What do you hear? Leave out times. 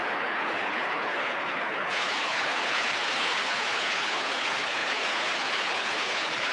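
Loud, steady wind rush buffeting the microphone of a land yacht sailing at speed.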